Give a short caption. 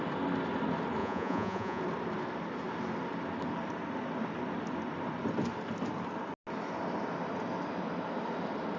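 Road noise heard inside a moving car's cabin on a freeway.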